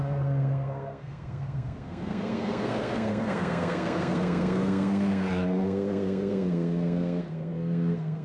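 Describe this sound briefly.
Rally cars driven at full speed on a loose gravel stage, engines revving up and down through gear changes, with tyres working the gravel.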